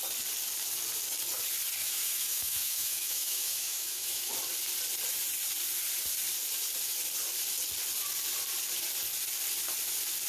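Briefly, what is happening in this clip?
Sliced onions sizzling in hot oil in a metal kadai, stirred with a metal spatula that scrapes and taps against the pan.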